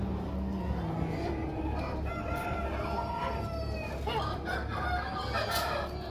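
Chickens calling, with several drawn-out calls and clucks, over a steady low hum.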